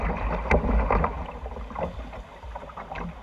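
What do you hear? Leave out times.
Log flume boat riding along its water channel: rushing, sloshing water in the trough, with irregular low thumps and rumbling.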